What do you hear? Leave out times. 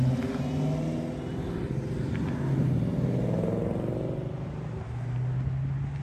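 Several cars accelerating past one after another, their engines revving up through the gears with pitch rising and dropping at each shift.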